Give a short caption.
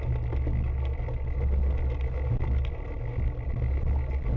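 Heavy wind rumble on a cyclocross bike's action-camera microphone while riding the course. Sharp knocks and rattles from the bike over rough ground cut through a few times.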